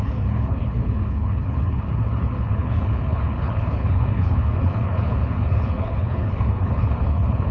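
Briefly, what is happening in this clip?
Montjuïc funicular car running downhill on its rails, a steady low rumble heard from inside the car.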